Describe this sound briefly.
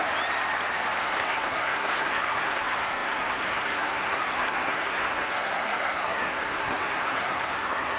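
Large stadium audience applauding steadily.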